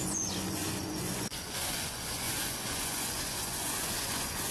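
Steady outdoor hiss with tall grass swishing as two people walk through it. A faint steady hum stops abruptly about one and a half seconds in, and a short falling chirp sounds near the start.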